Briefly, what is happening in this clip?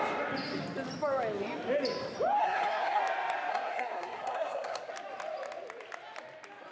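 Basketball play in a gym: a ball bouncing on the court floor and sharp squeaks and clicks from the players, with voices calling out over it.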